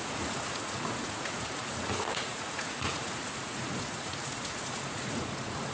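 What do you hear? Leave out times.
Heavy rain falling steadily, an even hiss.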